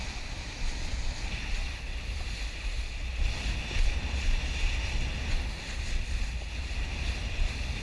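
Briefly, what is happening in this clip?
Wind buffeting the camera's microphone with a heavy low rumble, over the hiss and splash of a kiteboard planing across choppy water.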